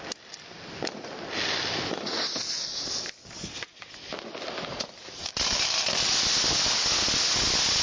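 Fireworks going off at close range: a run of sharp pops and crackles from firecrackers, then, a bit past halfway, a loud steady hiss from a firework spraying sparks.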